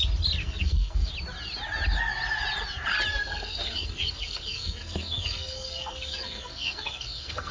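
Chickens calling: a steady run of high, short falling peeps throughout, with a longer drawn-out call from about one and a half to three and a half seconds in and a couple of low thumps early on.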